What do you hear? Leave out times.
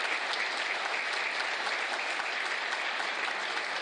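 A theatre audience applauding steadily.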